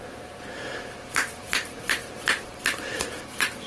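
Fingers snapping about seven times, evenly, a little under three snaps a second, starting just over a second in, to test the microphone of a sound-activated flash and camera trigger.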